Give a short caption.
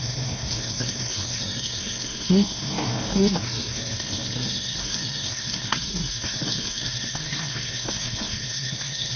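Steady, high-pitched drone of insects, with a few faint clicks.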